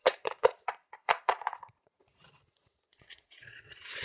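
Handling noise as a hand moves a small plastic toy figurine on a wooden floor: a quick run of light clicks and taps, then a rough rubbing sound in the last second.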